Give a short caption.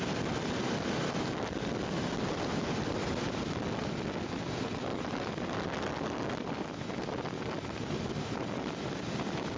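Wind rushing over the microphone of a camera on a moving motorcycle, a steady loud rush.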